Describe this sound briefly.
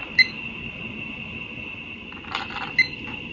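A plastic IKEA KLOCKIS cube clock handled and turned in the fingers: scattered light clicks and taps.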